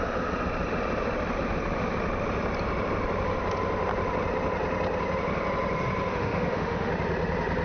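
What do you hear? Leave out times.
Honda Africa Twin CRF1000's parallel-twin engine running steadily at low revs while the bike rolls slowly, heard from the saddle.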